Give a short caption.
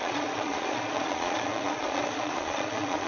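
Two-face turning lathe running steadily, its two opposed motor-driven cutter heads facing the flanges of a cast valve body at both ends at once. The noise is a constant mechanical drone with a steady hum and whine.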